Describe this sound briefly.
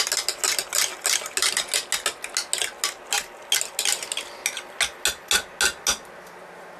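A wire potato masher stirring and beating mashed potatoes in a stainless steel saucepan, its metal wire clinking and knocking against the pan in a quick, irregular run of strikes.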